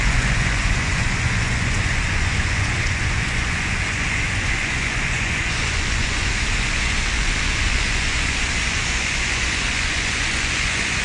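Heavy rain falling steadily: an even, unbroken hiss of rain on a flooded road.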